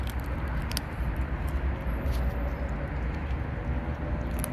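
Kittens crunching dry cat food: faint scattered crisp clicks over a steady low rumble. A faint hum comes in about halfway and rises slightly in pitch.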